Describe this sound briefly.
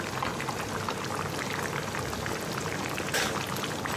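A thick stew simmering in a frying pan on a gas burner: steady bubbling full of many small pops.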